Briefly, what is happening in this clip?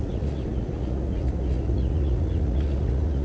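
Open-air ambience.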